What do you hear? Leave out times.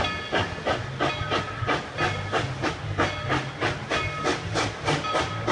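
Baldwin narrow-gauge steam locomotive working under load.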